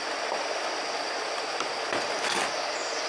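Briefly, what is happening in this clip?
Dishes and utensils clinking and clattering as they are handled, in a series of sharp knocks.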